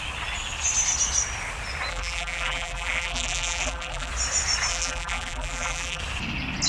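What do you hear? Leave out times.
Wetland birds chirping.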